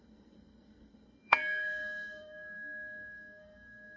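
A metal singing bowl struck once about one and a half seconds in, ringing on with a wavering tone of several pitches that slowly fades.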